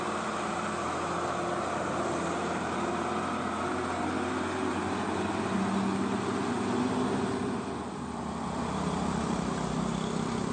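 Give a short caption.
An old Mitsubishi Fuso truck's diesel engine runs hard as the loaded truck climbs a steep hill and passes close by, its pitch stepping up and down.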